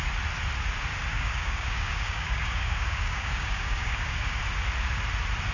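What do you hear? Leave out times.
Steady hiss with a deep rumble underneath, even and unchanging: a continuous background noise track.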